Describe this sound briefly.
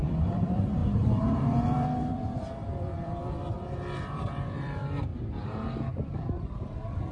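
Off-road 4x4 engines revving hard under load while climbing sand dunes. First come several quick rises and falls in revs.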